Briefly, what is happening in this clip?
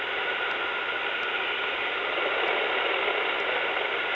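In-flight noise of a Revo weight-shift trike, its engine, propeller and wind, picked up through the cockpit intercom as a steady hiss with no highs. A faint tone in the noise drifts slowly lower.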